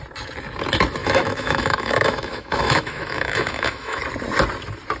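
A paperboard box being opened by hand: paper scraping and rustling as the flaps are worked loose, with three sharp clicks at about one, three and four and a half seconds in.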